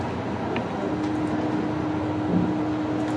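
A steady low electrical hum starts about half a second in as the hobby robot is connected to power. It continues evenly, with a few light clicks from the cable and handling.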